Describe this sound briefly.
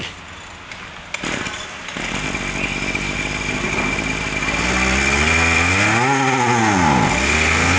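Tanaka TCG24 24cc two-stroke brush-cutter engine being pull-started.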